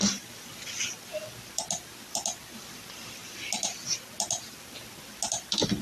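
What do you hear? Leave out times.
Typing on a computer keyboard.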